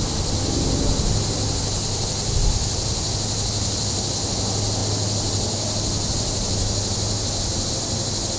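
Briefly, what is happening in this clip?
Cicadas buzzing in a steady, continuous high chorus over the low, steady hum of distant highway traffic, with light wind.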